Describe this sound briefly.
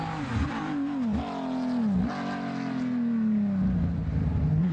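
Porsche 997 GT3 rally car's flat-six engine at full throttle, revving hard through the gears.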